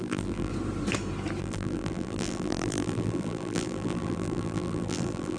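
Sharp metallic clicks, about one a second, as steel spoke wire is worked with pliers and handled, over a steady low rumble.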